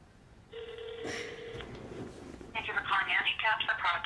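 A steady telephone tone of about a second comes through a phone's speaker while the call is put through. Near the end a representative's voice starts answering over the line, with the thin sound of phone audio.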